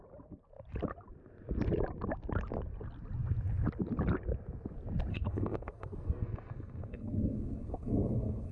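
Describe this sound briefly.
Sea water moving around a submerged camera.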